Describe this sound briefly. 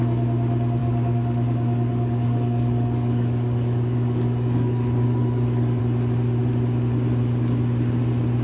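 Top-loading direct-drive washing machine spinning its tub at speed: a steady motor hum with fainter whining tones that drift slowly up and down in pitch.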